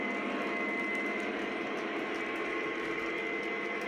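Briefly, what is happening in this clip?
Lionel O-gauge Norfolk Southern Dash 9 model diesel locomotive and freight cars running on three-rail track: a steady mechanical rumble with a high whine. It slowly fades as the train moves away around the layout.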